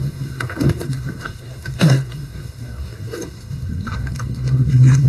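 Small clicks and taps of a copper push rod working a reed into a yew game call barrel, with one sharp click about two seconds in. A low hum grows in over the last two seconds.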